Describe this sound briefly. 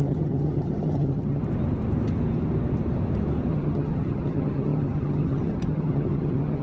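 Steady cabin noise of a Boeing 787 airliner in cruise: an even, low rush of airflow and engine sound inside the cabin.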